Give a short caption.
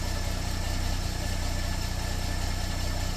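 A motor running steadily.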